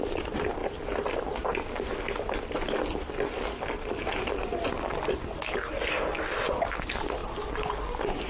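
Close-up eating sounds: a person biting and chewing, with many short crisp crunching clicks and wet mouth sounds throughout.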